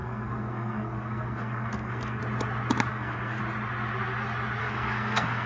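Steady machine hum, with two sharp plastic clicks about two and a half seconds in as a lid is pressed onto a plastic clay cup, and another click near the end.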